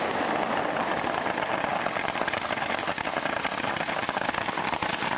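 Consumer fireworks going off: a dense, continuous crackle and hiss of many small pops, with a couple of sharper cracks at the very start.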